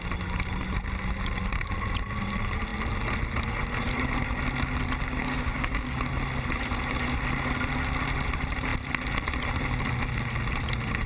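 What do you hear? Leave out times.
Carcross buggy's engine running hard at racing speed on a dirt track, heard from onboard over tyre and gravel noise.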